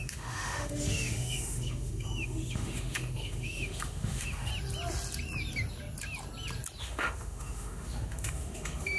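A bird chirping over and over, short high arching notes about one or two a second, over a steady low rumble with occasional sharp clicks.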